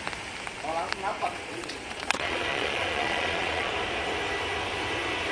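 Steady jet engine noise of a Boeing 737-800 at takeoff power as it rolls down a wet runway, with the hiss of spray. It begins suddenly about two seconds in; before that, faint voices sound over a distant departing airliner.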